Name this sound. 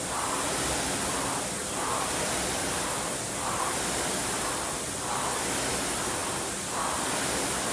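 rowing machine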